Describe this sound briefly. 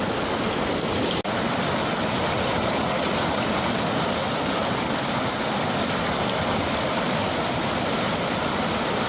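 Shallow river running steadily, a constant rush of flowing water.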